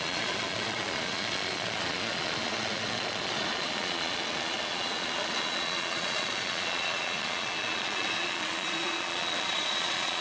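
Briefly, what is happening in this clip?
Turbofan engines of taxiing jet airliners running at low taxi power.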